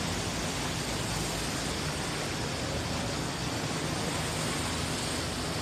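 Steady rushing rumble of a boat under way: engine drone and water wash, with wind on the microphone.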